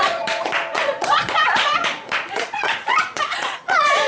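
A small group clapping rapidly and cheering with excited shouts and laughter, celebrating a win.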